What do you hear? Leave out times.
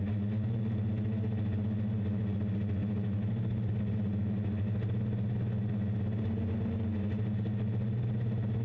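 Hexacopter's six brushless motors and 10-inch propellers droning steadily.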